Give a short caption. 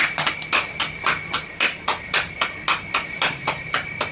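Corn masa being patted out into a tortilla between bare palms.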